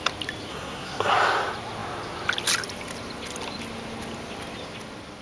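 Water dripping and ticking at a lake surface, with one short splash about one and a half seconds in as a released muskie kicks away.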